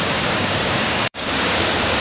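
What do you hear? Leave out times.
Floodwater rushing out of a reservoir dam's sluice gates during a flood release, a steady, even roar of churning water.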